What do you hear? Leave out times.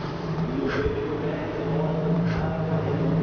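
A steady low hum, with quiet talking over it and a few soft hissing consonants.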